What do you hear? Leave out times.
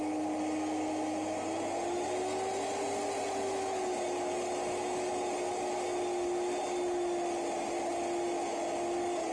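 A 1500 W high-speed blender's motor running flat out on frozen banana and blueberries.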